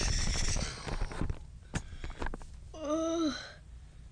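A play-acted bomb explosion: a loud hissing rush that dies away in the first second, a few sharp knocks, then a short voiced groan about three seconds in.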